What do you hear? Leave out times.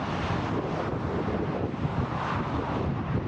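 Piston engines of an Avro Lancaster bomber and two escorting fighters flying past in formation, a steady loud drone, with wind buffeting the microphone.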